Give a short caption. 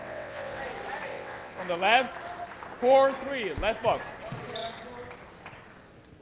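Squash rally.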